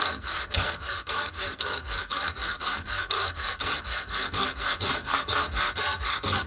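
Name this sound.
hand saw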